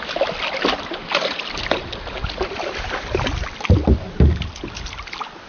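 A hooked smallmouth bass thrashing at the water surface beside a kayak: irregular splashes and slaps, with a couple of heavy thumps a little past the middle, quieter as the fish is lifted out near the end.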